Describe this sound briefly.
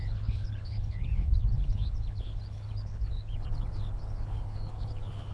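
Many birds singing, a dense run of short high chirps and trills, over a steady low rumble.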